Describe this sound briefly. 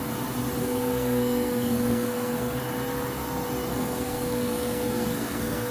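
Bissell Lift-Off Revolution upright vacuum cleaner running on a rug while pushed back and forth: a steady motor whine over rushing air.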